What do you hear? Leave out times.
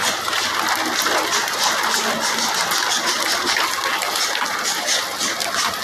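Light rain pattering, an even hiss with many small scattered ticks of drops, and a faint steady high tone.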